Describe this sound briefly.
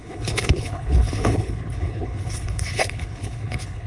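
Fingers handling a sleeved trading-card booster pack, its plastic wrapper and cardboard header crinkling, with a few sharp clicks.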